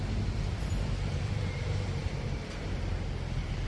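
Steady motor-vehicle noise: a continuous low engine rumble under a dense roar, as of road traffic.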